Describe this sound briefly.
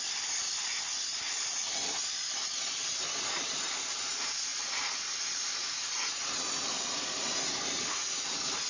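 Gas brazing torch flame hissing steadily as it heats a crack in a cast iron plane body and melts flux-coated brass brazing rod into it.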